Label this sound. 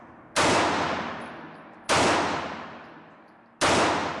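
pistol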